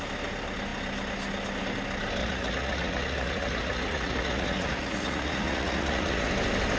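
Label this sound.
truck engine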